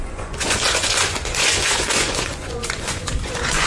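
Foil wrappers of 2020 Panini Prizm WNBA trading-card packs crinkling as packs are handled and opened: a series of short crinkles, then a longer rustle near the end.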